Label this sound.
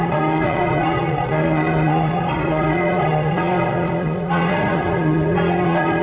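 church bell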